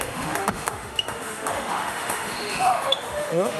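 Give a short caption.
Celluloid-style table tennis ball ticking sharply off the bat and the table as a short pendulum serve is played, a few separate clicks. Voices of other players carry through the hall underneath.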